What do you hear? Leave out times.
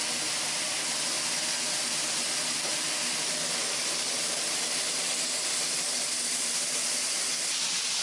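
Steady loud roar of fish-grilling equipment, with a low hum under it and its tone shifting a few times.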